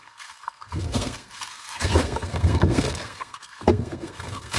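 Clear plastic vapour-barrier sheeting rustling and crackling as it is pulled and handled, in irregular spurts with a few sharp clicks.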